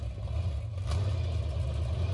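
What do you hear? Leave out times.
Small-block Chevy V8 in a riding lawn mower running through its headers as the mower drives.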